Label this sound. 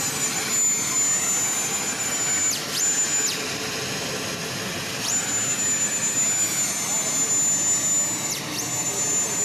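laser cutter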